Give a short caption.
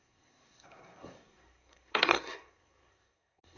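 Scattered metal clanks and knocks as a bench vice is unwound and a rusty steel mower part is handled and lifted out of its jaws.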